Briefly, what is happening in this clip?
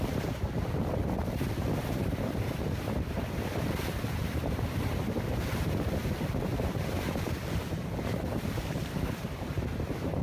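Motorboat under way across choppy water: a steady rush of wake and spray along the hull, with wind buffeting the microphone in gusts.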